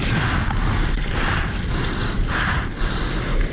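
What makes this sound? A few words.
water splashing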